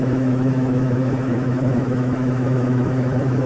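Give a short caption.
Motorcycle engine running steadily under way, heard from the rider's seat, its note stepping up and down a few times as the throttle changes.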